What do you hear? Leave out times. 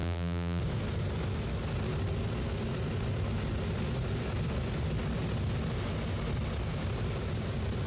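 Air rushing past a Schweizer SGS 2-33 glider in flight, heard inside the cockpit as a loud, steady rush, with a thin, high, steady whistle over it.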